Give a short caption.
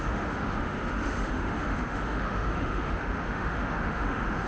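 Steady road traffic noise from a busy multi-lane city avenue, a continuous even rush of passing cars.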